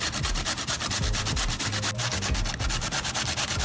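Peeled English cucumber being grated on the finest side of a stainless steel box grater: quick, even rasping strokes in a steady run.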